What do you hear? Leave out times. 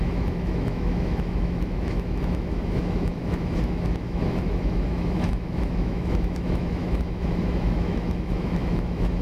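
Steady cabin noise inside an Airbus A320 on approach: the engines' even drone, with a constant low hum over rushing airflow.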